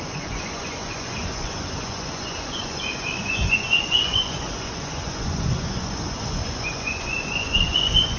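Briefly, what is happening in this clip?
Wild nature ambience.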